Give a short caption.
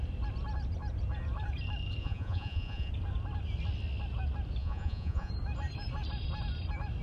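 Geese honking again and again across open water, with other bird calls.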